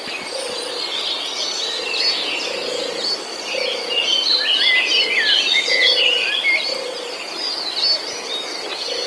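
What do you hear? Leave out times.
Several songbirds chirping and twittering in quick, overlapping calls, over a steady high-pitched insect drone.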